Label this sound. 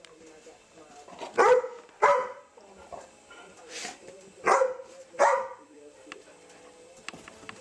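dog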